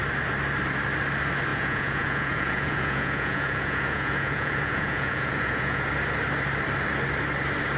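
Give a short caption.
Helicopter in flight heard from inside the cabin: a loud, steady drone of engine and rotors, with a constant low hum under a constant high whine.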